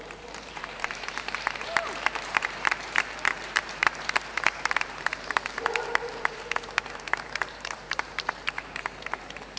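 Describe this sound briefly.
Audience clapping and cheering for a dog in the show ring.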